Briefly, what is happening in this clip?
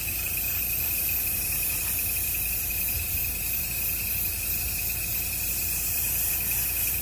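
Airbrush spraying paint: a steady hiss of air, with a steady high whine running beneath it.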